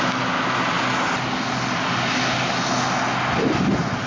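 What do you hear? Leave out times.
John Deere 1075 combine harvester's diesel engine running steadily under load while it cuts and threshes wheat, its hum mixed with the dense rush of the machine at work.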